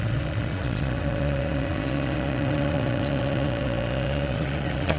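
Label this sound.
excavator engine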